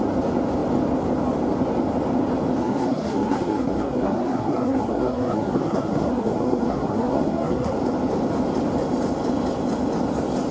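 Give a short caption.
BR Standard 4 2-6-4T steam tank locomotive approaching and passing with a train of coaches, the carriage wheels clattering over the rail joints as they go by.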